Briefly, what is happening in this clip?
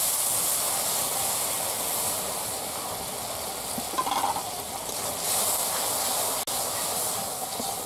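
Tomatoes and spices sizzling in hot oil in a metal kadai, stirred with a metal spatula.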